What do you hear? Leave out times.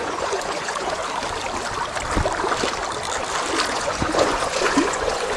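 Fast, shallow river current rushing steadily past close by.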